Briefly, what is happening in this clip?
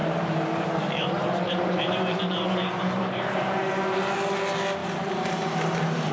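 Short tracker race cars' engines running hard on a dirt oval, several at once, their pitch rising and falling as the cars go down the straights and lift for the turns.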